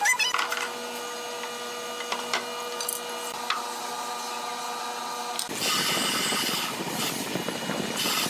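Electric hand drill boring into a hardwood board, starting about six seconds in and running steadily with a few swells as the bit bites. Before it, a few light taps of wood being handled over a steady hum.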